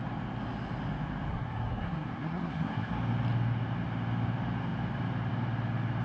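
Underfloor diesel engines of a four-car Class 220 Voyager train running steadily at the platform, the low note getting louder about three seconds in as the train powers up to depart.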